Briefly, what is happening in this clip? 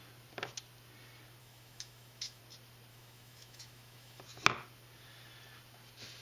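Small clicks and light taps of metal and plastic RC truck parts being handled and fitted together by hand, scattered through.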